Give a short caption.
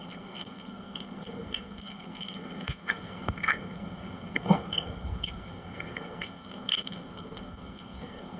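Light metal clicks and taps from the brass parts of a propane tank's overfill protection device (valve cage, shaft, spring and disc) being handled and pushed in the fingers.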